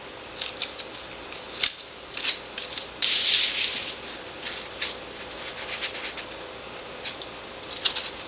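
Heavy paper being handled and folded on a wooden table: scattered crinkles and rustles, with a longer rustle about three seconds in.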